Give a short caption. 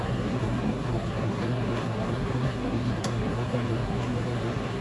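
Kitchen range hood exhaust fan running steadily: a rush of air over a low hum, just switched on.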